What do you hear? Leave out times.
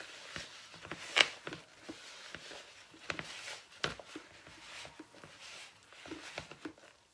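Hands mixing wholemeal bread dough in a plastic bowl: irregular rustling and scraping, with soft knocks of hands against the bowl.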